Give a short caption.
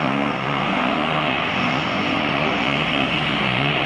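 Cessna 208 Caravan's Pratt & Whitney PT6A turboprop running at low taxi power: a steady propeller hum and turbine hiss with a thin high whine over it.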